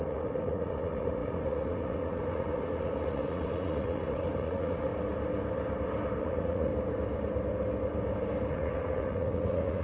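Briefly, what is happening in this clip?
Union Pacific diesel-electric locomotives, a GE AC44CWCTE and an EMD SD70ACe, working hard up a grade and heard from afar as a steady engine drone.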